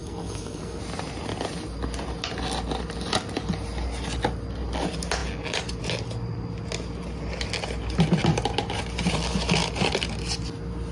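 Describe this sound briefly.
Plastic packaging crinkling and tearing as it is handled, with many small sharp clicks and rustles.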